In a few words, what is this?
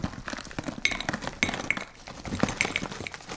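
paper bag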